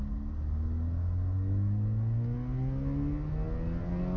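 Mazda RX-8's two-rotor Wankel rotary engine, fitted with a midpipe and the stock muffler, pulling hard through second gear, heard from inside the cabin. Its pitch climbs steadily as the revs rise on a full-throttle dyno run.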